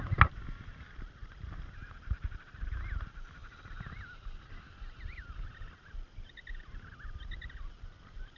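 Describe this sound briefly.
Emperor penguin colony calling, many high, wavering calls overlapping throughout, over a low, uneven rumble.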